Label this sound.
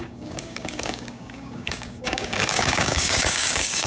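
plastic wrap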